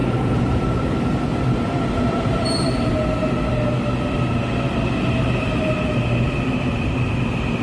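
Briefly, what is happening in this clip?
An EMU3000-series Tze-Chiang electric express glides along the platform as it arrives, with high squealing tones over the running rumble.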